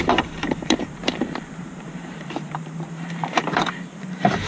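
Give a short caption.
Hand-working sounds from the plastic dashboard trim and instrument cluster housing of a 2001 Ford F-150 being pried and moved.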